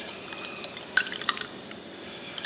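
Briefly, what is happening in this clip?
Lye water solution poured from a stainless steel pitcher through a plastic mesh strainer into a bucket of soapmaking oils.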